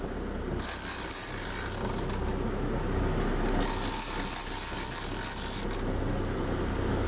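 Big-game trolling reel being cranked against a hooked bluefin tuna, its gears ticking rapidly and steadily, over the low steady hum of the boat's engine. A high hiss comes and goes in stretches.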